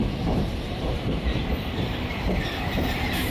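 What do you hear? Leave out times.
Choshi Electric Railway 2000 series electric train pulling into a station.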